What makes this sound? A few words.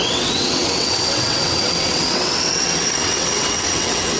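RC helicopter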